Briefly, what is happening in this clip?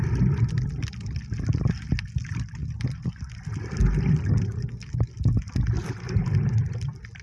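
Sea water heard from below the surface while snorkelling: a muffled low rumble of moving water with frequent clicks and crackles.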